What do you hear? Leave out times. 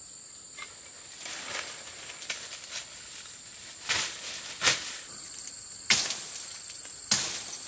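Steady high-pitched insect drone throughout.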